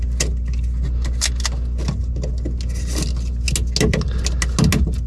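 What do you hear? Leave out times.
Hands working the plastic through-hull fitting of a boat's speed transducer and its stainless safety wire: scattered small clicks, taps and light metallic rattles as the retaining nut is worked loose, over a steady low hum.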